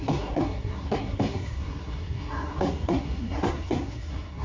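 Hankyu Kyoto Line train rolling slowly through the station, its wheels clacking over rail joints. The knocks come in pairs about a quarter second apart as each bogie's two axles cross, four pairs over a steady low rumble.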